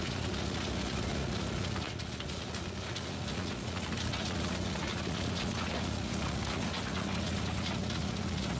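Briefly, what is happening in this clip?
Rockster R1100 mobile impact crusher running while crushing and screening river gravel: a steady low drone from the plant under a dense, continuous clatter of stones.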